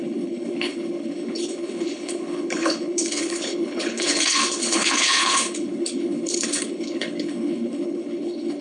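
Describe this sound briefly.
Plastic jar handled in the hands: scattered light clicks and taps.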